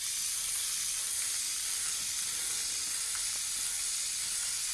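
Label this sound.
toy motor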